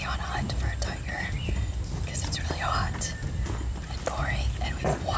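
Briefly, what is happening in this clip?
Hushed whispering between several people, broken into short phrases, with scattered small clicks and rustles over a steady low rumble.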